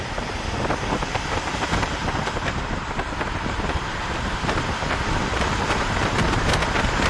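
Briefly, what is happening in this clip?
Wind rushing over the microphone at an open car window while driving, with the car's low road rumble underneath.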